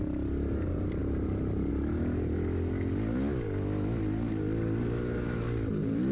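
Pit bike engine running under throttle, heard from on board, revving up and falling back about three and a half seconds in and dipping then climbing again near the end.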